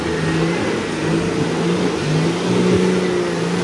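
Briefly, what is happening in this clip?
Nissan 4x4's engine revving under load as it drives through deep mud ruts, the revs holding fairly steady with small rises and dips.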